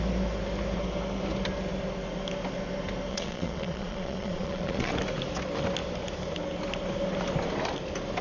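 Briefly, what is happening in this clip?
Jeep Cherokee's engine pulling under load up a steep rocky off-road climb, heard from inside the cab, with scattered clunks and knocks as the tires and suspension go over rocks.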